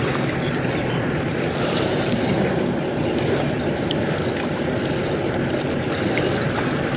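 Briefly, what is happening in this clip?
Steady rush of a wide river's flowing water, an even continuous sound.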